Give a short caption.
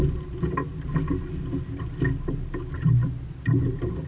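Lake water slapping and knocking against the wooden hull of a small Optimist sailing dinghy, in irregular low thumps over a steady wash of water, heard from inside the boat.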